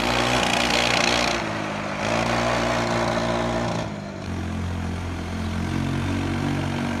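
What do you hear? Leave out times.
Off-road go-kart's small engine running as the kart drives along the street, its pitch rising and falling with the throttle several times.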